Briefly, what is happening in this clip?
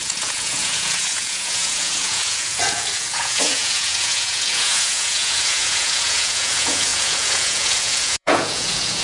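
Green-masala-coated mackerel (bangda) shallow-frying in hot oil in an iron kadai: a steady high sizzle with occasional crackles. The sound drops out for an instant several times.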